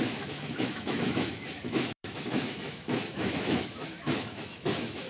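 Rhythmic beating from a marching procession of costumed soldiers, short hits about two to three a second, with crowd voices underneath; the sound cuts out for an instant a little over one and a half seconds in.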